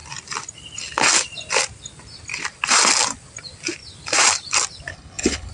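Dry coconut husk crunching and rustling in several short bursts as it is handled by hand, the loudest about half a second in and again around two and a half seconds in.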